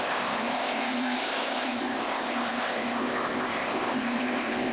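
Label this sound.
drag car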